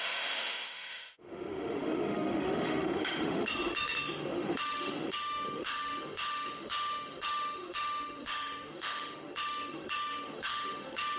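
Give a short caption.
Handheld angle grinder grinding steel pieces, a steady whine over gritty grinding.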